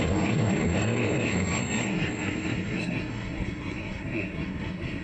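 Passenger coaches of an Indian Railways train rolling past on the adjacent track, their wheels clacking over the rail joints, fading steadily as the train draws away. The low rumble of the leading WDG-3A diesel locomotive dies away in the first second or so. A faint wheel squeal comes about three seconds in.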